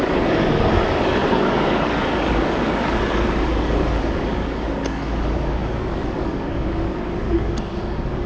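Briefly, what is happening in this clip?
Heavy truck's diesel engine idling steadily, a low continuous rumble that slowly fades, with a few faint ticks.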